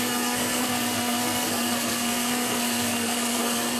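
Electric blender running steadily at constant speed, grinding chunks of onion into a paste; a loud, even motor whine that holds one pitch throughout.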